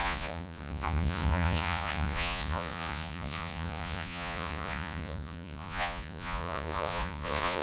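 Hands splashing and sloshing in shallow muddy water, in irregular bursts, with wind rumbling on the microphone.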